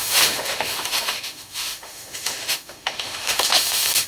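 A sheet of paper being folded and creased by hand: soft rustling with scattered crisp crinkles, thickest a little after three seconds in.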